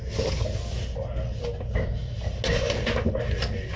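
Pages of a picture book being handled and turned: a soft rustle near the start, then a cluster of crisp rustles and taps a little past the halfway point.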